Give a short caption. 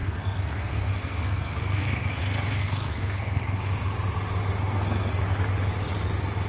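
Class W3 diesel locomotive approaching, its engine a steady low drone that grows slowly louder.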